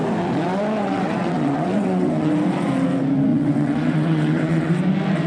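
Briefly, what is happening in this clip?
A pack of speedcar (midget race car) engines running together, several overlapping engine notes wavering up and down in pitch as the cars circulate.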